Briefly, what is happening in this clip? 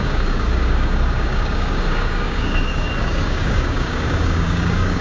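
Downtown street traffic: a steady heavy rumble of passing cars, buses and trucks.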